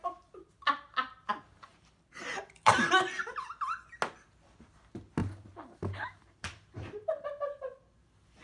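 A man and a woman laughing hard in fits, with coughs and breathy bursts between them. The loudest burst comes about two and a half seconds in.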